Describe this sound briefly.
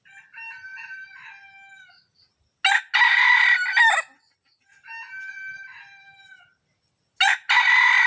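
Red junglefowl roosters crowing back and forth.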